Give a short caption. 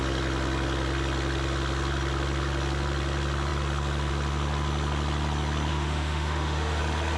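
Peterbilt 362 cabover's Caterpillar 3406B diesel pulling a loaded trailer under power, heard from behind the cab.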